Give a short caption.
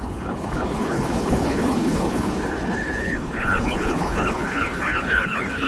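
Beach soundscape: a flock of gulls calling over the steady wash of surf.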